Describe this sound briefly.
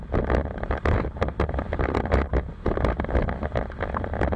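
Wind buffeting the microphone and water rushing against a Goya FXR 125 windsurf board as it sails fast over chop. There is a heavy low rumble and frequent sharp slaps of water on the hull.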